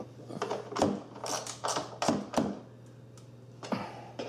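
Hand tool tightening 10 mm bolts into a plastic inner fender liner: irregular clicks and knocks of metal and plastic, over a steady low electrical hum.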